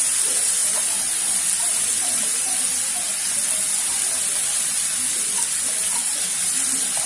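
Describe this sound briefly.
Chopped onions sizzling in hot oil in a stainless steel kadhai: a steady frying hiss with scattered small crackles.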